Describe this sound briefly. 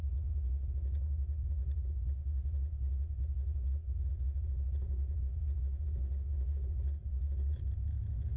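Big-block 440 V8 of a 1970 Plymouth Duster heard from inside the cabin on a test drive. It rumbles steadily at low revs.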